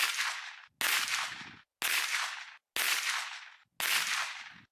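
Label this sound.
rifle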